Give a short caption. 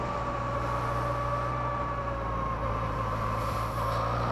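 Onboard sound of a Formula Renault 2.0 race car's four-cylinder engine under hard driving.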